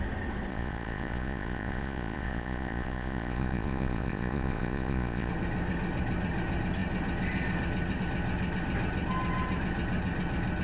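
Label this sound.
diesel locomotive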